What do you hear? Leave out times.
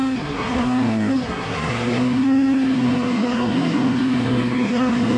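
Snowmobile engine revving hard through deep powder.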